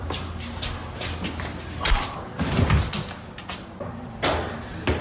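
Door knocks and bumps: one sharp bang about two seconds in, the loudest thing here, then a few quieter knocks.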